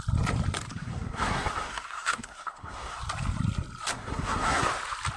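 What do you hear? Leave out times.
Water sloshing and lapping against a small boat's hull, with wind gusting on the microphone. A few sharp clicks come through along the way.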